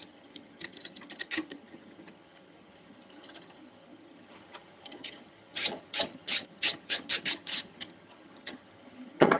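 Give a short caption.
A steel two-jaw bearing puller handled on a wooden bench: clicks, knocks and scraping as its jaws and bolts are adjusted.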